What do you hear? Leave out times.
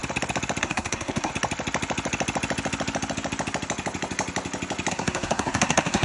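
Small air-cooled single-cylinder engine, fitted with an aftermarket carburetor, running with its throttle worked by hand.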